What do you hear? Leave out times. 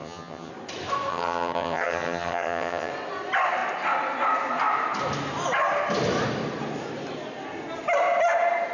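A dog barking over and over, nearly without a break, with a person's voice mixed in.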